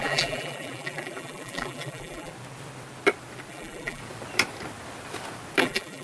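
Scattered sharp metallic clicks and taps from a socket wrench on an extension bar being worked on the crankcase nuts of a British Seagull outboard: about four distinct clicks spread out, the loudest near the end.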